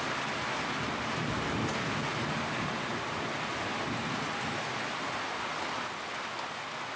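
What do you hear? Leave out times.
Steady rain falling, an even hiss of many drops.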